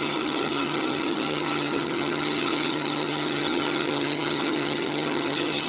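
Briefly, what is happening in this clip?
CNC wood lathe turning a wooden baseball bat blank at 2000 rpm while its motor-driven circular saw blade cuts along it on the final pass: a steady machine whine over the hiss of the blade cutting wood.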